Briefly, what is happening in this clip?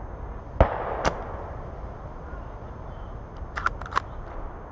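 Airsoft guns firing during a woodland skirmish.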